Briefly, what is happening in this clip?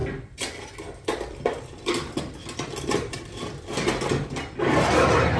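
Kitchen handling noises: scattered clicks and rustling.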